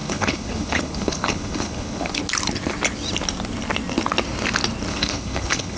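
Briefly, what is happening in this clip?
Close-up chewing of a hot dog in a soft bun with fresh greens: irregular wet mouth clicks and smacks, over a faint steady low hum.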